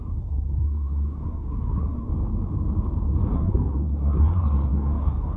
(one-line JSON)
{"title": "Mont-Saint-Guibert, Belgique - Cables", "date": "2016-07-10 16:40:00", "description": "Playing with cables on a strange architecture. Recorded with a contact microphone, stereo, placed onto two metallic cables.", "latitude": "50.66", "longitude": "4.62", "altitude": "146", "timezone": "Europe/Brussels"}